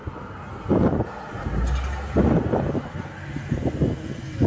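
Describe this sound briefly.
Road traffic at an intersection: a low hum of nearby cars with engine tones.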